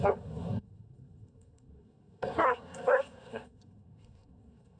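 Dog barking: one bark at the start, then a quick run of three barks about halfway through.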